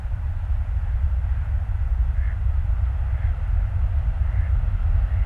Moorlinse, Berlin Buch - near the pond, ambience
00:19 Moorlinse, Berlin Buch